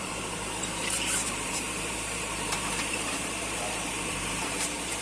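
Diesel engines of a tractor and a backhoe loader idling steadily, with a few short knocks during mud loading.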